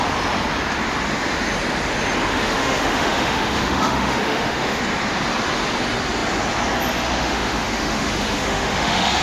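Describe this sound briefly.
Steady engine rumble from a working excavator mixed with road traffic noise.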